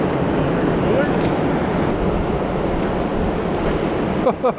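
Steady rushing of the fast-flowing Thompson River. Near the end, a man's voice breaks in with a quick run of short bursts.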